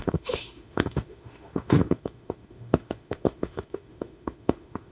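Irregular small clicks and crackles close to the microphone, about three or four a second, over a faint low hum.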